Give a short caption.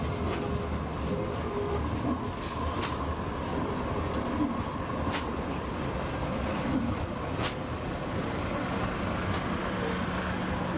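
Long multi-car Stadtbahn tram trains rolling past at low speed, wheels clacking over rail joints and points. A steady rumble runs throughout, with a faint steady whine on top.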